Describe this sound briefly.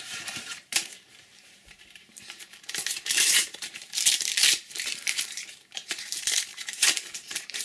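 A paper sticker packet being torn open and its wrapper crinkled, with the stickers handled.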